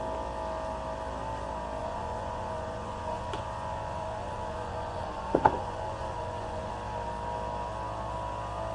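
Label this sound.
hum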